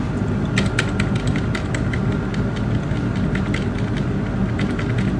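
Computer keyboard key tapped over and over, a scattered string of sharp clicks, as the PC boots into BIOS setup, over the steady low hum of the running computer.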